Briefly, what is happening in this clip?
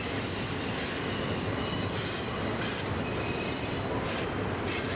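A long double-stack intermodal freight train rolling steadily across a steel truss bridge: a continuous rumble of wheels and cars, with high-pitched wheel squeals that come and go.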